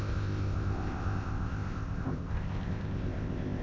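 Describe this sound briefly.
Honda Cub 125 cc single-cylinder motorcycle engine and exhaust running while riding, with wind and road noise.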